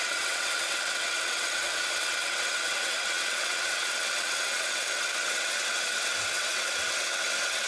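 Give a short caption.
Craft embossing heat gun blowing steadily, a loud even fan rush with a constant hum, melting gold embossing powder on stamped cardstock.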